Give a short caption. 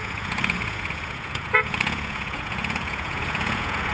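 Wind rushing over the microphone and a motorcycle engine running at road speed.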